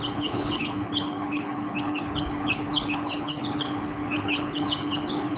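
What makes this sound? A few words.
chick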